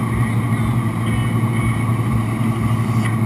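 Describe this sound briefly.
Inboard engine of a wake-surf boat running steadily at towing speed, a steady hum, with water churning in the boat's wake.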